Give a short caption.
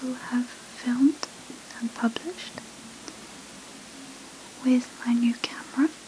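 A woman speaking softly, close to the microphone, in short phrases with brief pauses.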